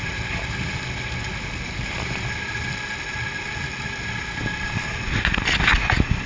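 A Mastercraft 190's Mercruiser V8 inboard runs low and steady at slow speed. Starting about five seconds in, sudden loud gusts of wind and water splashing hit the microphone as the boat speeds up.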